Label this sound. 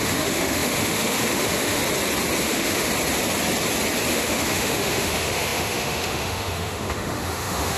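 creek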